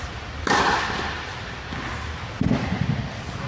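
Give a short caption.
Tennis balls being hit with a racket and bouncing on a hard indoor court: sharp pops, each trailed by a short echo off the hall.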